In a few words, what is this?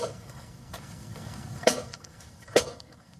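percussive beat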